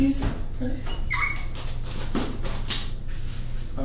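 Small objects being handled and set down, giving a few light knocks, with a short high squeak that falls in pitch about one and a half seconds in, over a low steady hum.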